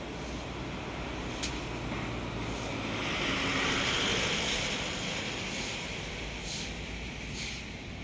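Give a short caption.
Street traffic.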